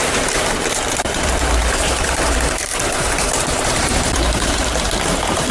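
Light clicks and scrapes of a small screwdriver working the screws of a laptop's bottom cover.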